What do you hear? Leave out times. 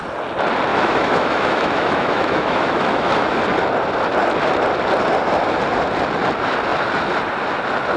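Wind buffeting the microphone of a bicycle-mounted camera while riding.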